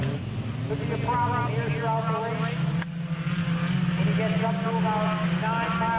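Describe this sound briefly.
Engines of several compact pickup race trucks running on a dirt track, a steady low engine drone with revs rising and falling, while people talk nearby.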